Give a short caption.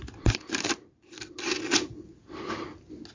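Scissors cutting through packing tape that seals a styrofoam box: a series of scattered sharp snips, with scraping and tearing of the tape between them.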